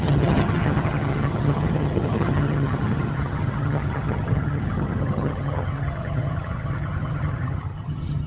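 GMC Sierra 2500 plow truck running while its snow plow blade pushes ice-pellet snow. There is a rushing, scraping noise over a steady low engine note, loudest at first and easing off over the last few seconds.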